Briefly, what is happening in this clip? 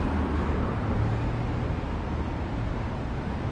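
Road traffic on a busy city street: cars and other motor vehicles passing close by, with a steady rush of tyre noise and low engine hum.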